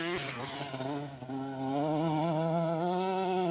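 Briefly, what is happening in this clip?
Motocross dirt bikes revving hard on a dirt track. Their engine notes climb and drop again and again as they change gear and ease off for corners, and at times two or more bikes overlap. The sound is loudest as the bikes come by near the microphone.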